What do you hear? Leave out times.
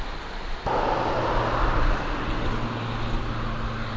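Wind rumbling on the microphone.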